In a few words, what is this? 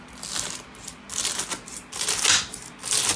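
slime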